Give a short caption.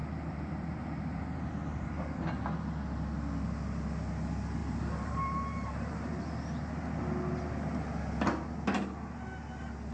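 Tracked hydraulic excavator's diesel engine running steadily as the boom and bucket swing.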